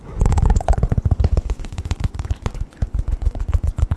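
Close-miked ASMR trigger sounds: a fast, dense patter of clicks and taps over low thumps on the microphone, loudest about half a second in.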